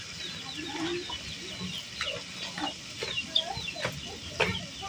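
Chickens clucking in a rapid run of short calls, with a few sharp snaps and clicks in the second half.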